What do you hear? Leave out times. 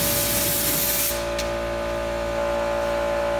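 Gravity-feed spray gun hissing as it sprays finish.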